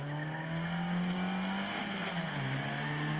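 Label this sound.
car engine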